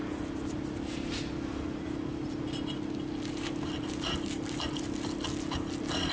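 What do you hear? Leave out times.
Knife and fork cutting into a frittata of egg-soaked toasted bread.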